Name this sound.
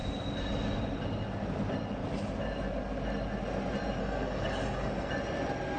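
freight train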